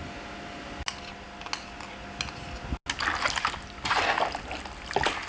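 A steady hum with a few faint clicks, then from about two and a half seconds in, wet squelching and sloshing as pork ribs are worked by hand through a marinade of oil, mustard and sauce.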